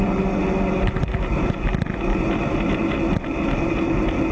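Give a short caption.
Wind rushing over the microphone with tyre hum from a mountain bike rolling fast down an asphalt road. A steady droning hum drifts lower and higher in pitch as the speed changes.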